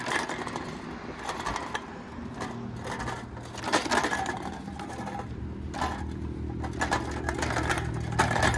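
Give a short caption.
Empty aluminum cans rattling and clinking in a plastic milk crate on a moving bicycle's handlebars, in irregular bursts as the bike rolls over rough pavement, over a low steady hum from the ride.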